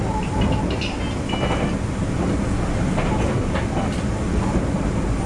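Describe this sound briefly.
Cabin noise inside a TEMU1000 Taroko Express tilting electric train running at speed: a steady rumble of wheels on rail with occasional clicks.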